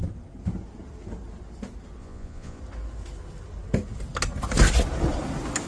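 Handling noise from a phone being carried while walking: scattered knocks and rustling over a low rumble, with a louder clatter about five seconds in.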